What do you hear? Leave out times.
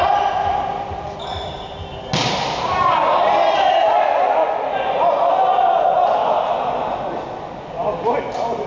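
Volleyball being played in a large hall: repeated hits of hands on the ball and players calling and shouting.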